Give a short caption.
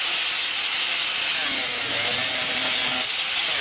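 Electric angle grinder with a cutoff disc grinding away a lip of the metal rear fork slot of a bike frame. The motor's whine dips and recovers as the disc bites.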